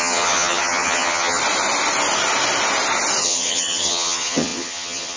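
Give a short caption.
Vacuum cleaner running with its hose held over an opened laptop's mainboard, a loud steady hiss.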